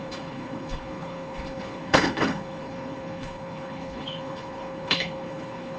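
Kitchen clatter of cookware and utensils: a loud knock with a brief ring about two seconds in, a second sharp knock about five seconds in and a few faint taps, over a steady hum.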